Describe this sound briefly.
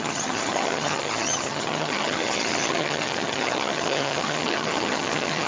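Fast river current rushing and splashing steadily where it breaks around the legs of a wading angler, close to the microphone.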